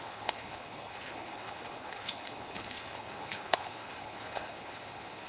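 Footsteps crunching over dry pine needles and twigs, with irregular crackles and a few sharper twig snaps, the loudest about three and a half seconds in.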